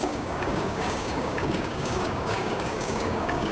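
A 1925 Otto 175 hp natural-gas engine running, with a steady, rhythmic mechanical clatter from its valve gear and crank as its big flywheels turn.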